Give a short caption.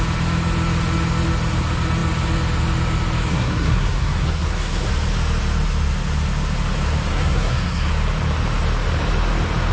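Heavy diesel engines of a loader-mounted snowblower and dump trucks running steadily.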